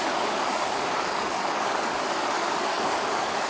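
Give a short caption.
Stream water flowing with a steady, even rush.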